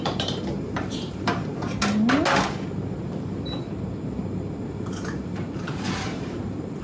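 Scattered light kitchen knocks and clicks of utensils and a small wooden cutting board. About two seconds in comes the loudest moment, a knock with a short sound rising in pitch.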